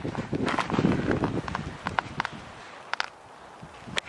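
Footsteps of someone walking on frost-dusted grass and fallen leaves. They are loudest in the first two seconds, then fade, with a few sharp clicks.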